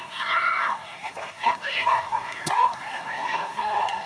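Several voices shouting and calling out over one another, spectators and players at a soccer game, with a couple of sharp knocks about halfway through.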